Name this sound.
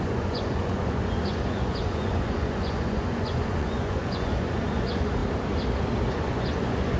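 chirping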